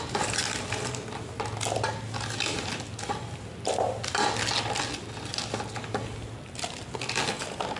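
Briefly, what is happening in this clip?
Handfuls of small red sâm đại hành bulbs (Eleutherine bulbosa) scooped in a plastic colander and dropped into an aluminium pot of fish, making irregular rustling and light clattering with a few louder bursts.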